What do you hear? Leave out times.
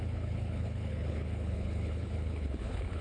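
Can-Am Outlander 1000's V-twin engine running steadily under throttle as the ATV wades along a flooded, muddy trail.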